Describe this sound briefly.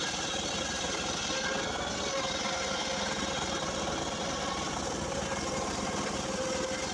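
Homemade engine-driven circular sawmill blade ripping lengthwise through a log.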